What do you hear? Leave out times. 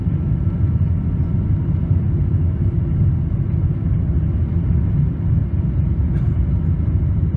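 Cabin sound of a Boeing 777-200 with Pratt & Whitney engines taxiing, heard from a seat over the wing: a loud, steady low drone with a faint thin whine above it.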